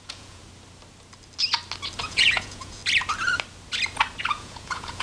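Pet budgerigar chattering: a quick run of short chirps and warbling pitch sweeps that starts about one and a half seconds in and carries on.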